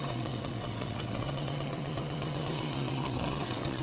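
Romet Komar 2351 moped's two-stroke single-cylinder engine running steadily, just after being started.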